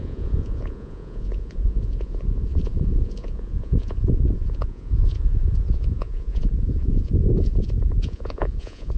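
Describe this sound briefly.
Low wind rumble on the camera microphone, with occasional knocks and bumps from the camera being handled.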